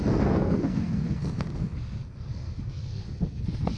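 Wind buffeting the microphone of a first-person camera during a fast ski descent in deep powder: a steady low rush, strongest in the first second and easing after, with a few brief knocks near the end.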